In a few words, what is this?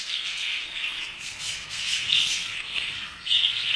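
budgerigar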